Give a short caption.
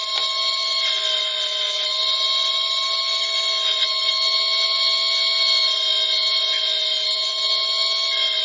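Small handheld rotary tool with a fine drill bit running at high speed, drilling small holes in the edge of a plastic model hull: a steady, loud motor whine whose pitch wavers slightly now and then.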